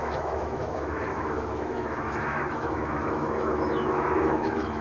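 A steady engine drone under a rushing noise that swells and fades.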